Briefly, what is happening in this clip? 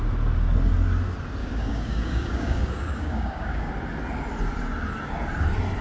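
Road traffic driving past close by: a steady rumble of cars.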